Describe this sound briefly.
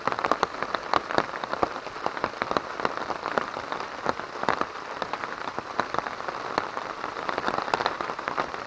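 Steady rain falling on a tarp shelter, with many sharp, irregular drop hits.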